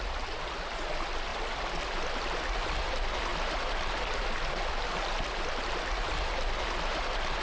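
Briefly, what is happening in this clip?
A small forest creek babbling steadily over rocks and gravel, with a steady low rumble underneath.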